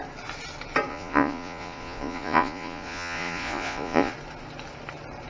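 A metal slotted spoon knocking and scraping against a stainless steel frying pan, about five light clinks, over faint sizzling of fish patties frying in oil.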